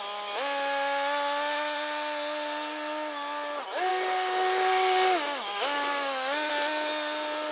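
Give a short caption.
Kioti CK3510SE compact tractor working a box blade back and forth over gravel, running with a steady whining drone.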